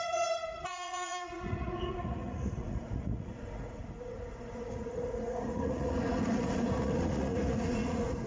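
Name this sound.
train horn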